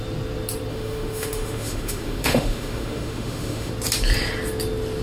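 Paper planner sticker being peeled from its backing and handled with tweezers: a few faint, sharp clicks and crinkles, the sharpest about two and a half seconds in, over a faint steady hum.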